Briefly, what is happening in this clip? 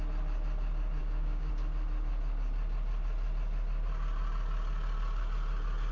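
1996 Chevrolet Kodiak dump truck engine idling steadily, heard from inside the cab.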